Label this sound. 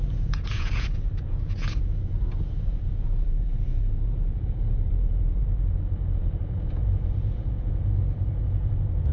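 car engine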